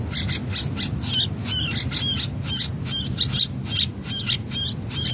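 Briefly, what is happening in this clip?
Yellow-vented bulbul nestlings begging.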